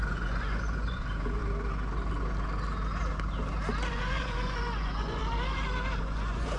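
A steady mechanical drone with an even high whine, unchanging throughout, with people talking faintly in the background.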